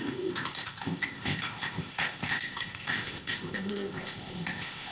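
Spoons and forks clinking and scraping against plates as people eat, a scatter of short sharp clicks throughout.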